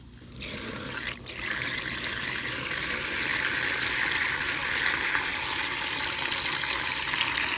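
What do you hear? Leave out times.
Water gushing in and churning against a wet sand dam.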